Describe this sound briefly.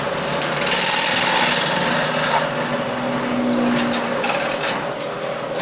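Table-mounted jigsaw with an overhead arm running, its reciprocating blade cutting a fretwork pattern through a wooden board. It makes a steady, dense sawing noise that dips and swells as the board is fed and turned.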